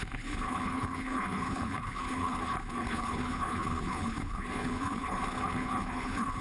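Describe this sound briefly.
Mercury Optimax Pro XS 200 two-stroke V6 outboard running flat out, heard close up.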